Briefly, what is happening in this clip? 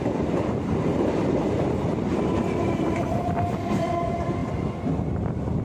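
Indian suburban electric (EMU) local train running at speed, heard from its open doorway.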